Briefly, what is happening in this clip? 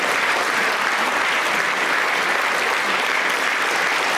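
Large concert-hall audience applauding steadily, a dense, even clapping that does not let up.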